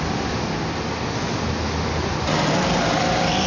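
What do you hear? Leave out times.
Go-kart engines idling together in a row with a steady low drone.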